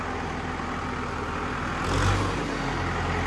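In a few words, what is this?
tractor engine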